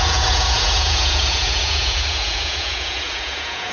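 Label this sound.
car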